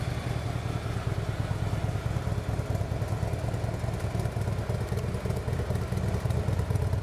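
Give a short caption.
Harley-Davidson CVO Road Glide Ultra's 110-cubic-inch Screamin' Eagle Twin Cam V-twin idling steadily.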